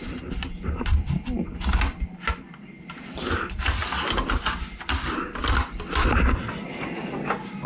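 Light plastic clicks, clacks and rustling as the removed Volvo V70 dashboard cup holder unit is handled and its spring-loaded mechanism is worked, with two sharper knocks near the end.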